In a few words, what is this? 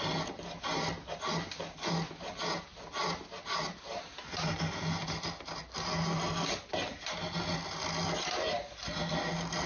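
rasp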